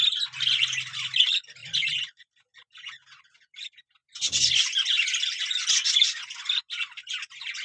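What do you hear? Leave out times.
Budgerigars chattering and squawking in a dense, rapid, scratchy stream, in several bouts broken by short pauses.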